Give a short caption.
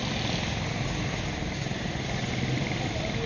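A motor vehicle engine running steadily.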